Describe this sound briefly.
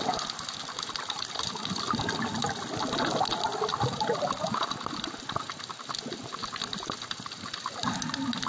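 Underwater ambience recorded by a camera held under the surface: muffled water movement with many scattered clicks and crackles and a steady faint high whine.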